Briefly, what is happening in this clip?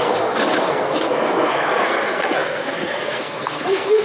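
Insects drone steadily, a high even hum, in forest surroundings.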